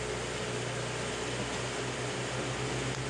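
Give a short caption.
Steady running noise inside a passenger coach of the steam-hauled SL Ginga train, heard through the closed window: an even rumble of the train rolling on the rails with a steady hum under it.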